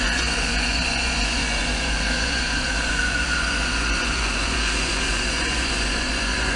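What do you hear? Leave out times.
Bandsaw running and cutting a thick wooden slab along a curved line.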